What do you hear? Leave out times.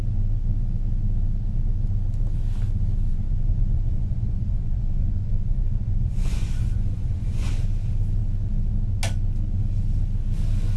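Steady low drone of a ferry's engines and hull vibration heard inside a passenger cabin.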